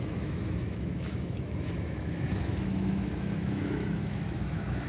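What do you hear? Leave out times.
Traffic stuck in a jam: cars and motorbikes running while stopped or crawling, a steady low engine rumble.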